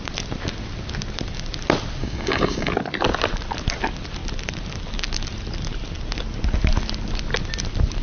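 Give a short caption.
Small wood campfire crackling, with scattered sharp pops at irregular intervals.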